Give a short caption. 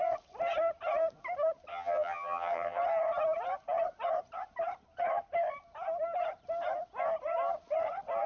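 A pack of rabbit hounds baying together, many overlapping voices in a continuous chorus of short, rapid cries: the dogs are running a rabbit's scent trail.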